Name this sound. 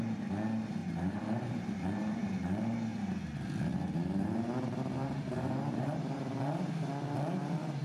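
race car engine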